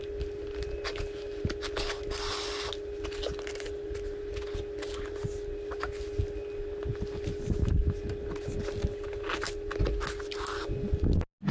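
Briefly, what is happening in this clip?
Hand work on a motorcycle seat cover: scattered small clicks, scrapes and rustles of material being handled, cut and pulled, over a steady hum.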